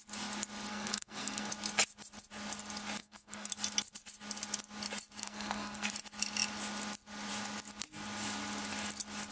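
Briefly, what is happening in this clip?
Ratchet and socket clicking and clinking at irregular intervals as the 10 mm bolts are loosened and backed out of an LS V8's front timing-cover plate, over a steady low hum.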